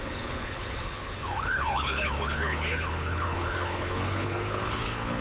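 A siren sounding in about six quick rise-and-fall sweeps for a couple of seconds, over a patrol motorcycle's engine running on the move, which picks up revs near the end.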